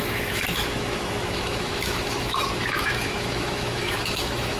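Coconut water poured from a carton into a drinking glass in a thin, faint trickle, with a few light clicks of the carton being handled.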